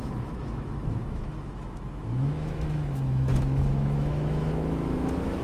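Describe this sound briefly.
Car engine heard from inside the cabin, its revs climbing in pitch several times and dropping back between climbs as the car speeds up and slows again. These are the repeated speed-up-and-brake runs of bedding in new brake pads.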